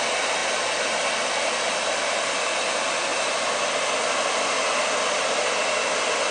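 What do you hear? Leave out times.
A hair dryer runs steadily on high, blowing wet acrylic paint across a canvas.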